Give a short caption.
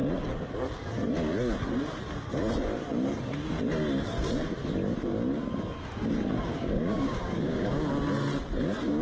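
Motocross bike engine revving up and down over and over as the throttle is opened and shut, its pitch rising and falling, heard close up from the rider's helmet.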